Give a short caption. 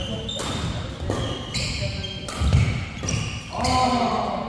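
Badminton doubles rallies: rackets smacking the shuttlecock again and again, with court shoes squeaking on the mat and feet thudding.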